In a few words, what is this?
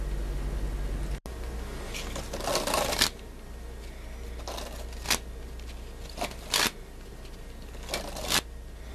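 playing cards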